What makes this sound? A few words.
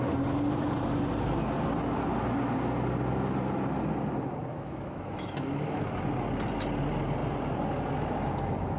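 traffic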